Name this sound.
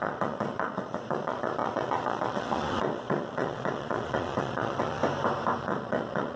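meat cleaver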